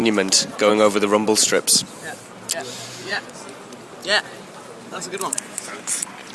Sonic Memories, interview series. Asking people memories about sound.